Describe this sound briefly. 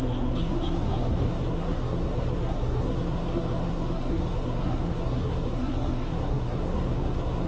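Steady low rumble of a car engine running.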